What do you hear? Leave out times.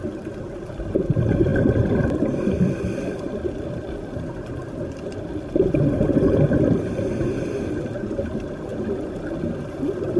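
Scuba diver breathing through a regulator underwater: a brief hiss on each inhale.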